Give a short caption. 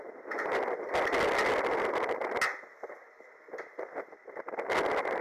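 Strong wind buffeting the microphone in loud, distorted gusts.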